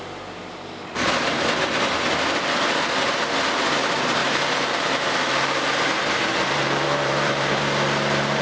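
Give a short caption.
Concrete block-making line machinery running: a belt conveyor feeds concrete mix onto a screen shaken by a vibrator motor.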